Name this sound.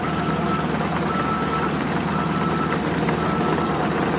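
reversing alarm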